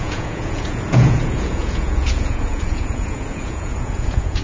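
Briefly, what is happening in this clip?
Steady high-pitched drone of insects.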